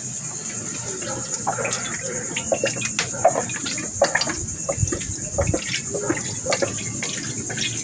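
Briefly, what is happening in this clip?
Insects, crickets, chirping in a continuous shrill, evenly pulsing trill, with scattered light clicks and taps over it.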